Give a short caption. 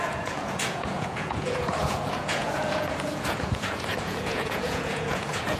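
A football being juggled on the foot: a run of light, irregular taps as the ball is struck again and again, over faint background voices.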